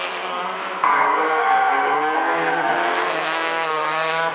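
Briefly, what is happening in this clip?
Several small touring-car hatchbacks racing through a corner, their engine notes overlapping and repeatedly rising and falling in pitch as they slow for the turn and accelerate out.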